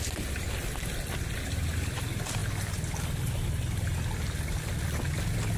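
Water trickling steadily in a concrete drainage channel, with a few faint clicks.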